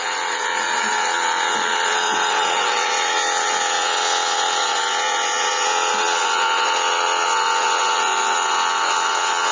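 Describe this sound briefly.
Two small vibration motors taped to a small enamel pot, which is pressed against the ceiling, humming loudly together.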